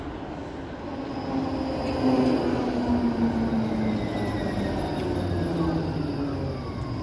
Sound effects > Vehicles
The sound of a tram passing. Recorded in Tampere on iPhone 13 with the Voice Memos app. The purpose of recording was to gather data from vehicles passing by for a binary sound classifier.
field-recording, Tampere, tram